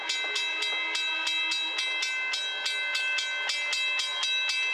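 Steel wheels of a passing train squealing on curved track, with several high, steady tones that come and go. Under them runs a regular clicking of about three to four strokes a second.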